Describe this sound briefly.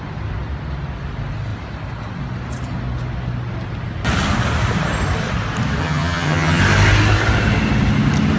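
Sports car engines accelerating hard, the pitch climbing in two pulls before cutting off suddenly, with a short car horn toot just before.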